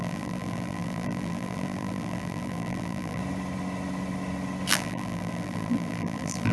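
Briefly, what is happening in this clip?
Steady electrical hum with several fixed tones, under faint handling of fabric.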